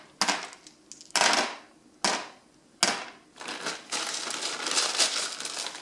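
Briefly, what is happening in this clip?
Small decorative crystals for an electric fireplace's ember bed being dropped and spread by hand in its tray, clattering and rattling in about six short bursts.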